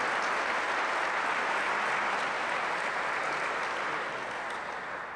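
Audience applauding steadily, the clapping thinning out and fading over the last second or two.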